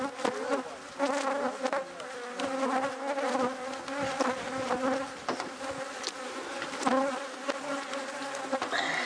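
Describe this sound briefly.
Many honeybees buzzing close around an opened hive, a steady drone whose pitch wavers. Scattered clicks and scrapes of a metal hive tool prying at the wooden hive box and frames.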